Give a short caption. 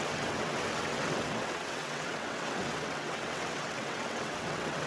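Steady rushing noise of water and air from a boat moving through calm water, with a faint low hum underneath.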